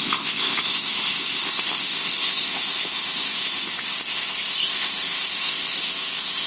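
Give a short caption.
Sliced meat and onions sizzling steadily on a round grill plate over a portable gas stove.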